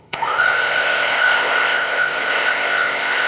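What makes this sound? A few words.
heat gun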